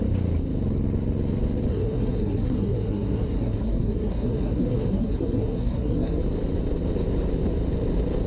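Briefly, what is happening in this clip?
Suzuki Boulevard cruiser motorcycle's engine running steadily at the petrol station, its note rising slightly.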